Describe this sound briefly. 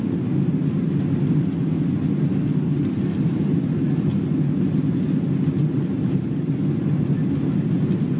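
Steady low rumble of a jet airliner's cabin noise, engines and rushing air, heard from inside the passenger cabin.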